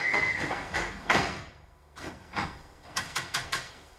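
Sliding doors of a 1972 Mk2 Stock tube train closing. A steady high tone cuts off just under a second in, a heavy thud of the doors shutting comes soon after, and a string of sharp clicks and knocks follows.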